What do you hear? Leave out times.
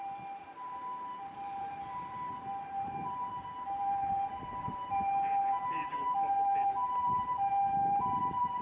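Ambulance siren sounding its two-tone hi-lo call, the two notes alternating evenly, growing steadily louder as it approaches, over street traffic noise.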